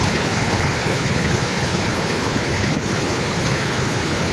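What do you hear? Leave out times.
Ocean surf: waves breaking and whitewater washing in, heard as a steady, even rush of noise with no distinct single crashes.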